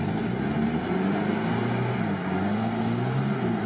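UAZ off-roader's engine revving under heavy load as it drives through a deep mud pit, its pitch rising and falling with the throttle.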